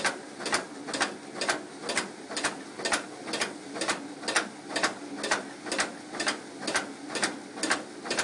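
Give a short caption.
AMS ATS-12 tabbing machine running, feeding mail pieces through one after another.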